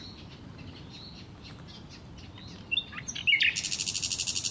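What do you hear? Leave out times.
A songbird singing.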